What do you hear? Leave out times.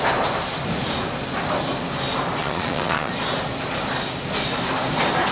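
Loud, steady din of sawmill machinery: chain transfer conveyors and rollers running on a lumber deck, with a low hum underneath and a few brief louder knocks.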